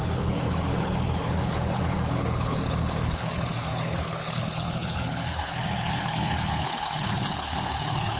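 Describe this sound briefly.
John Deere tractor diesel engine running steadily while pulling a rotary tiller through a flooded paddy field.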